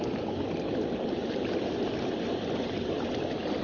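A large party boat passing close at speed: a steady rush of water and engine noise.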